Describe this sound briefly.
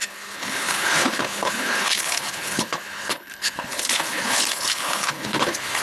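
Electric cone log splitter: the motor-driven threaded steel cone screws into log rounds and bursts them apart, with dense cracking, snapping and splintering of wood, over a steady motor whine. The splitting goes in bouts with a few brief lulls between pieces.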